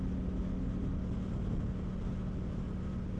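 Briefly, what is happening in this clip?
Yamaha MT-07's parallel-twin engine running at a steady cruise under heavy wind rush on the camera.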